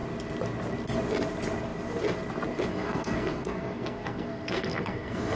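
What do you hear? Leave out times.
Stainless steel chopsticks clicking and scraping against the aluminium foil lining of a takeout box as sauced chicken pieces are picked up, with the foil crinkling in short bursts. A faint steady hum runs underneath.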